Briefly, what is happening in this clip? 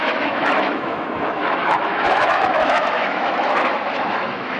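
US Navy Blue Angels F/A-18 Super Hornet jet flying past at an air show, its jet engines loud and steady with a rapid crackle throughout.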